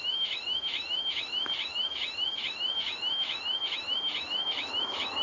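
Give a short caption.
Level-crossing warning bells start up abruptly and ring on in a fast, even, chirping rhythm.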